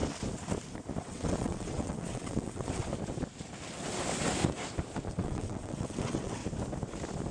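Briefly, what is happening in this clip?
Wind buffeting the microphone of a camera moving down a snow slope, mixed with the hiss and scrape of sliding over packed snow. The noise swells and fades in long waves.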